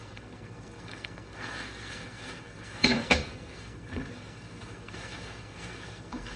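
Silicone-tipped metal tongs tossing spaghetti in cream sauce in a frying pan: soft scraping and stirring, with two sharp clanks close together about two and a half seconds in as the tongs knock against the pan, and a lighter knock a second later, over a steady low hum.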